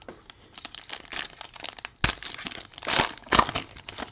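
Plastic wrapper of a trading-card pack crinkling as it is ripped open by gloved hands, in a run of crackly rustles with two sharper, louder rips, one about halfway through and one near the end.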